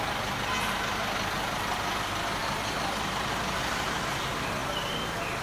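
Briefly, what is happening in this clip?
Busy street traffic: the steady engine and road noise of passing motorbikes, cars and a bus, with a few short horn toots.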